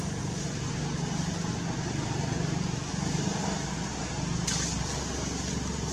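Steady low hum of a distant engine, with one sharp click about four and a half seconds in.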